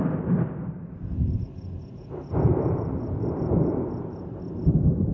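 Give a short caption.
Thunder from close cloud-to-ground lightning: about six loud claps, each starting suddenly and rolling on as a long rumble.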